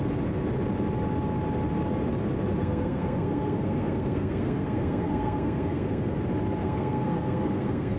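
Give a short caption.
Boeing 787-8 airliner's jet engines running steadily: an even low rumble with a constant whine held at one pitch.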